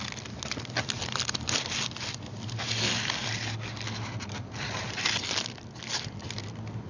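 Paper sandwich bag crinkling and tearing as it is opened and a churro is slid out, irregular rustles and crackles throughout, over a low steady hum.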